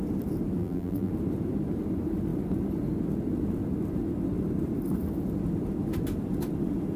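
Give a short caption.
Steady cabin drone of a Boeing 737 airliner in flight, heard from a window seat: engine and airflow noise, deep and even.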